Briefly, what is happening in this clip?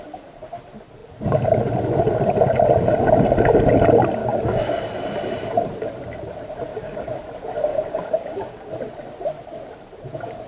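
Scuba diver breathing underwater through a regulator.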